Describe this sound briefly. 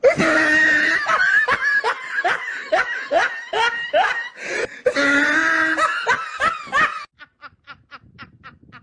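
A group of people laughing hard in quick repeated bursts.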